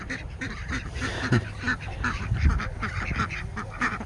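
A flock of farm poultry calling, with many short calls overlapping, several a second.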